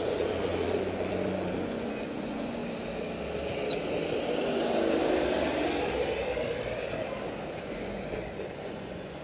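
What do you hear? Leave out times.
City street traffic.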